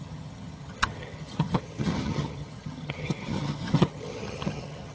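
Three or four light, sharp taps and clicks over a quiet outdoor background, the loudest about four seconds in: a golfer handling the ball, tee and driver while teeing up.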